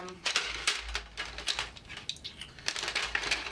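Wooden coloured pencils clicking and clattering against each other, with irregular sharp knocks, as they are picked through to find one.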